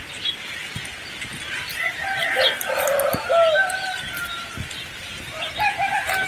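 Rooster crowing faintly, twice: a longer crow a little after one and a half seconds in and a shorter one near the end.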